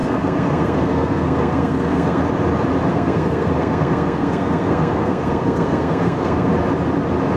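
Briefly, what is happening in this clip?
Steady jet airliner cabin noise in flight: the even drone of the engines and rushing air, with a few steady hum tones running through it.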